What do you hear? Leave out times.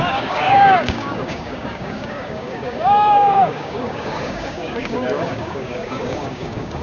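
Shouting voices at a soccer game: a few short calls.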